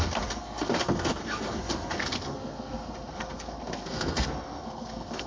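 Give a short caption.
Pot hauler on a small fishing boat winding in a crab pot's rope with a steady hum, broken by several sharp knocks and clatters as the pot comes up and over the side.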